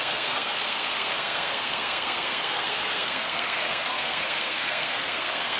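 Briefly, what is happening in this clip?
Alberta Falls, a mountain waterfall cascading over granite boulders, rushing with a steady even roar.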